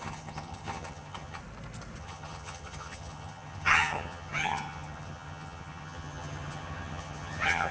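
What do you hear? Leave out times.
A dog barking.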